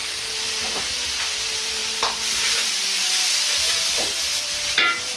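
Thinly sliced carrots sizzling in a hot wok, its sauce almost cooked off and sesame oil just added, while a metal ladle stirs them. The ladle knocks against the wok about six times, and the loudest knocks, near the end, ring metallically.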